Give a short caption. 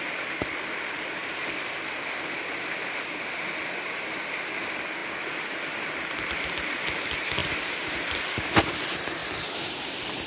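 Steady rush of flowing creek water and a small waterfall spilling over a rock ledge. A few short knocks break in.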